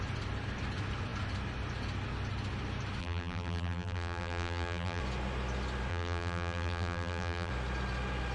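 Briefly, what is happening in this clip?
Ford 6640 tractor's diesel engine running steadily under load as it pulls a Welger round baler through hay, with the baler's machinery working.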